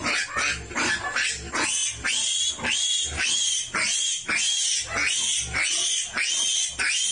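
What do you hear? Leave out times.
Piglet squealing in distress while held up by its hind legs.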